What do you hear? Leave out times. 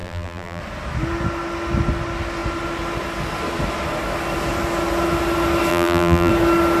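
SNCF Fret electric locomotive running light through a station, passing close by. It gives a steady electric hum with fainter higher whines over the rumble of its wheels on the rails. The sound swells as it draws level and fades as it goes away.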